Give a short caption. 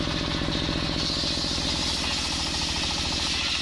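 Engine-driven circular sawmill blade ripping a coconut-wood log lengthwise over a steady engine run.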